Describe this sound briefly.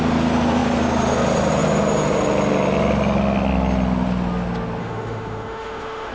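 Kenworth road trains' heavy diesel engines pulling away and passing close by, their engine note rising and falling as they work up through the gears. Several passes follow one another, broken by abrupt cuts.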